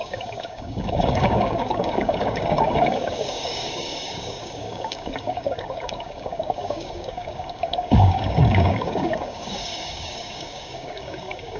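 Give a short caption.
Scuba regulator breathing underwater.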